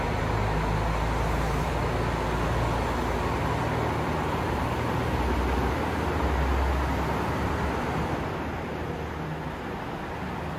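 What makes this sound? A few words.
diesel railcar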